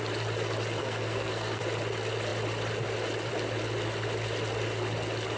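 Water rushing and splashing in the wake and along the hull of a small boat driven at speed by an ePropulsion E Lite electric outboard in sport mode, with a steady low hum underneath.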